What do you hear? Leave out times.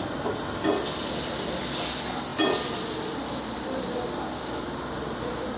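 Food sizzling in a pan on a gas burner.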